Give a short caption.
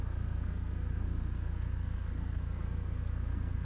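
Steady low rumble inside a Subaru WRX's cabin: engine and road noise.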